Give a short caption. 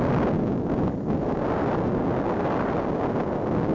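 Loud, steady rush of wind buffeting the microphone of a head-worn camera while skiing downhill, with skis running over the snow underneath.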